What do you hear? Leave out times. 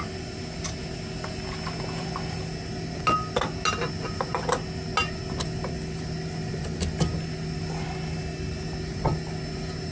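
Steel ring gear of a Massey Ferguson 461's front hub clinking and knocking against the hub as it is worked into place by hand. The clinks come in scattered clusters.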